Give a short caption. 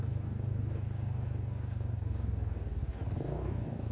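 Polaris RZR side-by-side engine heard from on board, idling with an even rapid pulse.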